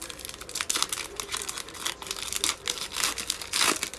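Foil wrapper of a Mosaic football card pack crinkling and tearing as it is opened by hand: a dense, rapid crackle, with a longer, louder tear near the end.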